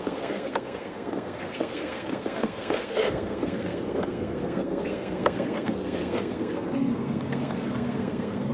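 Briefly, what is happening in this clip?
Choppy water slapping and splashing against the hull of a Hobie Pro Angler 12 kayak, with wind buffeting the microphone.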